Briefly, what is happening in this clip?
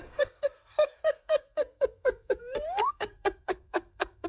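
A high-pitched, rhythmic laugh.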